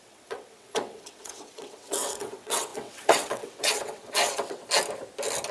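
Hand ratchet with a T30 Torx socket clicking in repeated back-and-forth strokes as it tightens the exterior door handle's retaining bolt down toward snug. The strokes are sparse at first and come about twice a second from about one and a half seconds in.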